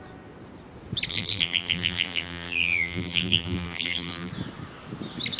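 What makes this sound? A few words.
bird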